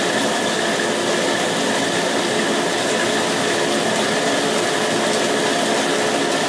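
Heavy rain pouring down steadily, a dense even hiss of thick raindrops.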